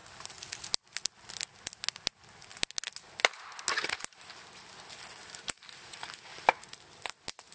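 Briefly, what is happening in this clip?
Hatchet chopping and splitting kindling on a log stump used as a chopping block: many sharp, irregularly spaced chops and cracks of wood splitting.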